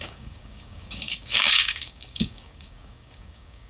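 A brief rustle and crinkle of jewelry and its card packaging being handled, lasting about a second, followed by a soft tap.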